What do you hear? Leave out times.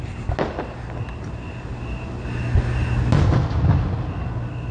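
Aerial firework shells bursting at a fireworks display.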